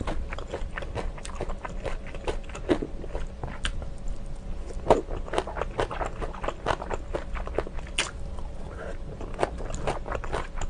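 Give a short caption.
Close-miked eating of chewy Chinese glass noodles with crisp julienned vegetables.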